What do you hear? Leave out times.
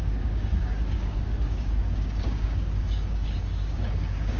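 Historic 1913 MAN tram motor car and its trailer rolling past on the track, with a few sharp clicks.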